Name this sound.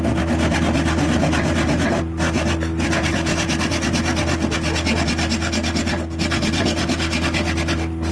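handsaw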